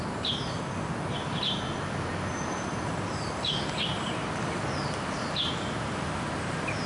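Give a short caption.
Small birds chirping.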